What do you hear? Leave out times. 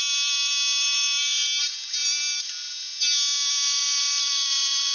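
End mill on a milling machine cutting a metal block.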